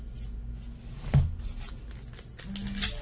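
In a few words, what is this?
card pack wrapper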